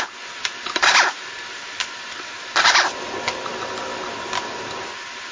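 Sharp metallic clicks and clinks of hand tools and small parts, in three quick clusters with a few lighter ticks between, as ignition parts are worked off an outboard motor's powerhead.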